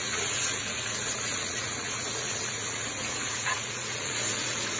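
Ribeye steaks searing in a very hot cast iron pan: a steady, loud sizzle as the meat browns.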